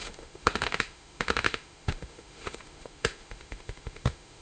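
Long acrylic nails tapping on a cardboard LP record sleeve: two quick runs of clicking taps about a second in, then a few single taps.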